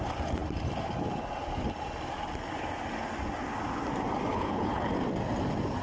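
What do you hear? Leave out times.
Steady noise of a car driving along a road: engine and tyre noise with no sharp events.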